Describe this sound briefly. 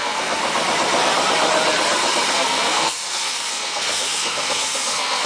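Orenstein & Koppel narrow-gauge steam locomotive letting off steam in a steady hiss.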